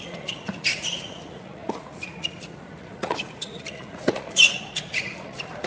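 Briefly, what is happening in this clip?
Tennis rally on a hard court.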